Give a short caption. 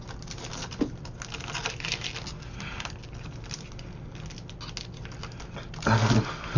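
Silvery trading-card pack wrappers crinkling and tearing as a pack is opened by hand: a run of small, quick crackles.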